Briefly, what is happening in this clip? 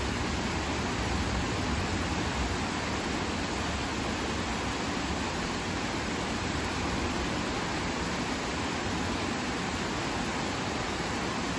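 Heavy rain pouring down in a steady, dense hiss.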